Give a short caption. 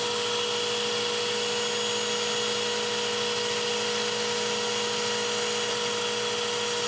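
Dirt Devil bagless vacuum cleaner's motor running steadily and loudly with a constant whine.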